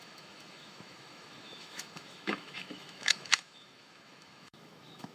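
A handful of sharp clicks and clacks from an airsoft M1911 pistol being handled, the two loudest close together about three seconds in, over a faint steady hiss.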